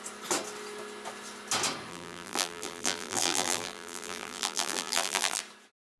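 A large 4 mm steel sheet being handled and slid onto the slatted steel bed of a CNC plasma cutter: repeated metal scrapes and clanks over a steady low hum. The sound cuts off suddenly near the end.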